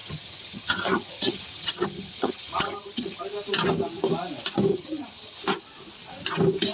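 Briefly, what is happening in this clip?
Pork ears and onions sizzling in annatto oil in a metal wok, a steady hiss.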